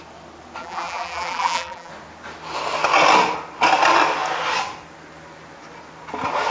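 Flat steel trowel scraping over Kerdi fabric membrane, pressing it into wet thinset mortar on a shower wall to push out air and excess thinset. Several scraping passes about a second long each, the loudest about halfway through.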